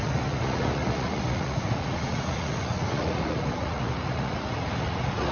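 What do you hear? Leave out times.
ABA LDPE blown-film extrusion line running: a steady, loud mechanical noise with a strong low hum from its extruder drives and air-ring blower.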